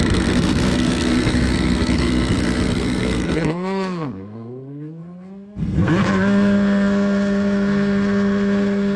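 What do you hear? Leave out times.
World Rally Championship Rally1 cars' turbocharged four-cylinder engines accelerating hard through the gears, the revs climbing and dropping with each shift.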